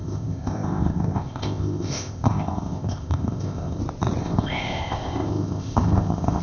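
Seal-point domestic cat purring loudly and continuously while being scratched under the chin, with a few faint clicks over the purr.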